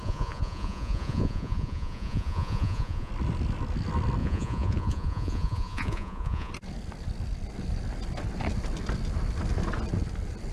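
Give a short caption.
Mountain bike riding down a dirt trail: heavy wind rumble on the camera microphone over tyres rolling on dirt, with rattles and clicks from the bike.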